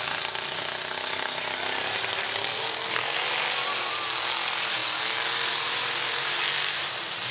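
Lifted 4x4 mud truck's engine running hard at high revs as it churns through a mud pit, its pitch rising and falling as the throttle is worked, over a dense wash of engine and mud noise. It eases briefly about three-quarters of the way through.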